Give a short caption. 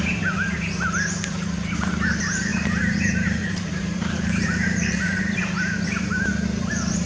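Outdoor ambience with many birds chirping in quick, overlapping calls over a steady low hum.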